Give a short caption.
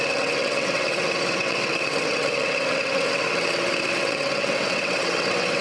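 Benchtop mini milling machine running.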